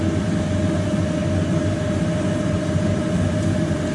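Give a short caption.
Gas burner of a Rinnai hob running under a cast-iron wok, drying off the last puddle of rinse water as it boils away: a steady rushing noise with a constant mid-pitched hum.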